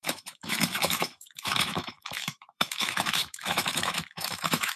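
Crinkling and tearing of the wrapping and seal on a jar of jewelry as it is pulled open, in repeated bouts about a second long.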